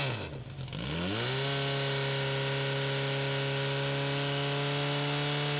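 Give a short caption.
Portable fire pump's engine running at high revs, a steady high-pitched engine note.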